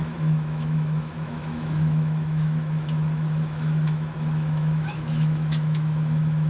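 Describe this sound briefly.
A steady, low machine hum from a running motor, with a few faint clicks of small metal linkage parts being handled.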